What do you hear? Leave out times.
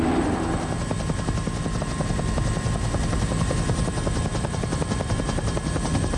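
Light helicopter running.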